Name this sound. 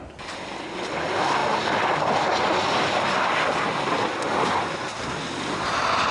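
tyres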